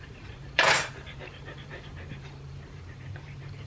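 A husky panting steadily, with a short, loud burst of noise about a second in.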